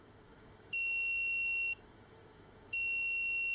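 BerryClip add-on board's buzzer beeping twice on a Raspberry Pi: two steady, high-pitched one-second beeps about two seconds apart.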